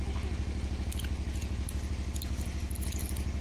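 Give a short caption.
A small engine running steadily.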